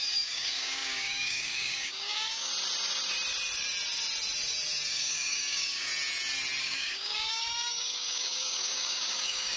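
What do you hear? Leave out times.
Angle grinder with a cut-off disc cutting through galvanized square steel tubing: a continuous grinding hiss and whine.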